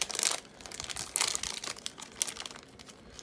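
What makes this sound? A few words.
foil pack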